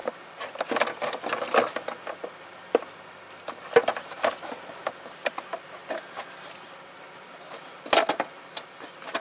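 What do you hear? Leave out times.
Hands working in a car's engine bay: irregular clicks, knocks and rattles of hard plastic parts as the air cleaner housing is lifted off and handled, coming in several short clusters.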